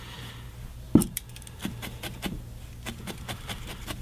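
Felting needle poking repeatedly into wool: a run of light, quick taps at about three to four a second, starting about a second in with one louder knock.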